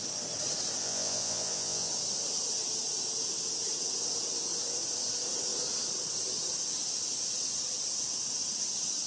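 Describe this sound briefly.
Steady, high-pitched summer insect chorus.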